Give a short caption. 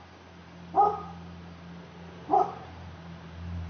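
A dog barking off in the neighbourhood.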